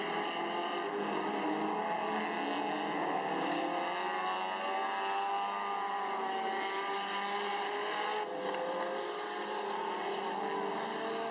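Several IMCA Sport Compact race cars' four-cylinder engines running together, their pitches rising and falling as the cars accelerate and lift around the oval.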